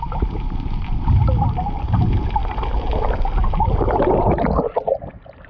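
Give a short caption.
Choppy saltwater heard from just under and at the surface: muffled gurgling and sloshing with crackling bubbles, the high end cut off.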